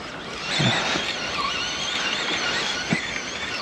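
Spinning reel being cranked, its gear whine wavering in pitch with the turning handle, over steady outdoor wind noise, with a couple of soft knocks.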